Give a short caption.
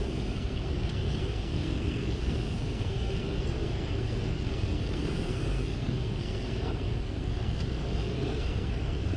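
Steady rushing noise of a motorcycle ride in slow city traffic: engine, traffic and wind on the microphone blended into an even rumble, with no single event standing out.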